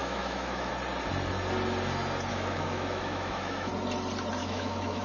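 Sambar sloshing as it is ladled in a large steel cooking pot, then liquid pouring through a perforated strainer into a steel bucket from about three and a half seconds in, over a steady rushing noise with a low hum.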